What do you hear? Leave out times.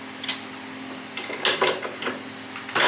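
A few knocks and clicks over a low hum.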